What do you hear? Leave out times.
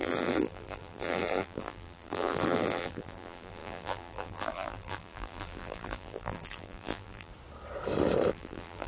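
A person eating at close range.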